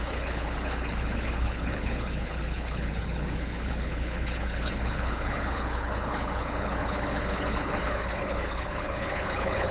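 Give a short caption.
Heavy truck diesel engine idling steadily, with a low rumble.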